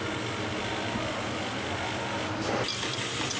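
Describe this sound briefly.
Coin-striking press machinery running with a steady hum.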